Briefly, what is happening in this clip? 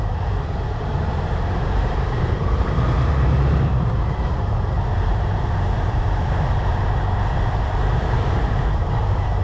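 Steady rumble of a motorcycle riding through town traffic, with wind buffeting the microphone.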